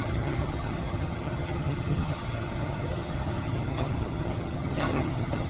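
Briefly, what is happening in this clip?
Heavy diesel engines of hydraulic excavators and dump trucks running under load, a steady low rumble.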